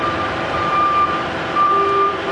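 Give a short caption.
Backup alarm of a reversing bottom-unloading (flow boy) asphalt truck, beeping at an even rate over diesel engines running.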